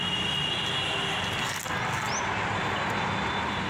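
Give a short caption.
Outdoor background noise.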